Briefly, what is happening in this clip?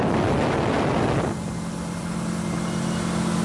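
Tow boat's engine running steadily at slalom towing speed.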